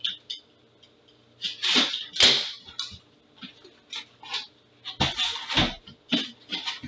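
Sealed cardboard shipping case being handled and opened: scraping and rubbing of hands on cardboard in short bursts, with dull thumps about two and five seconds in as the case is turned over and set back on the table.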